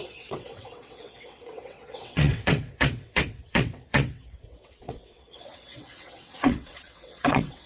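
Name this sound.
hammer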